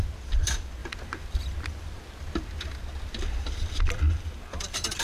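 Clicks, knocks and rustling of a driver climbing into and settling in a go-kart seat, heard close on a head-mounted camera, over a low rumble on the microphone. The loudest knock comes about three and a half seconds in, and a quick run of clicks comes near the end. The kart's engine is not running.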